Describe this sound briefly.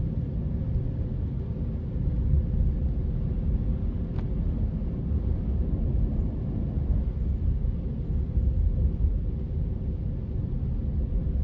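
Car cabin noise while driving on a wet road: a steady low rumble of tyres and engine.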